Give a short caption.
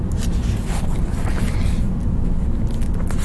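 Soft rustling and light clicks of a paperback book being handled and lowered, over a steady low room hum.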